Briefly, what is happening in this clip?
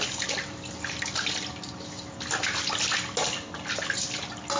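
Water splashing and sloshing as stainless steel dishes are rinsed by hand in a wide basin of water, with frequent clinks and knocks of steel utensils.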